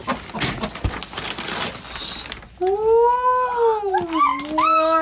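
Tissue paper crinkling and rustling as it is pulled back from a doll box. About halfway through, a long drawn-out vocal cry rises and then slides down in pitch.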